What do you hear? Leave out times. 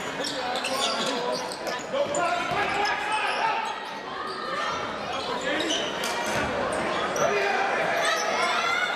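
A basketball bouncing on a hardwood gym floor during play, under the voices of a crowd of spectators filling the hall.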